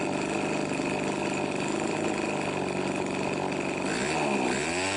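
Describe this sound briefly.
Krisbow 42.7cc brush-cutter two-stroke petrol engine on an RC plane running at high throttle, blipped down and back up a few times.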